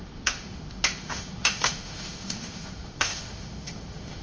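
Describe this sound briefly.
Machete chopping into branches and saplings: about ten sharp chops at irregular intervals.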